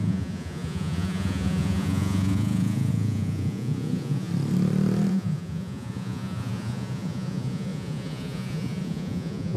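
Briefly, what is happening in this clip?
Street traffic: a steady engine hum with cars and motorcycles passing one after another.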